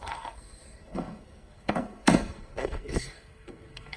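A handful of separate knocks and clicks from plastic appliances and a power cord being handled as a bread maker is plugged in, the loudest a little after two seconds in.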